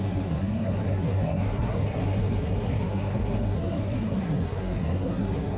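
Steady low rumble and hum inside an aerial cable-car cabin as it runs along the line.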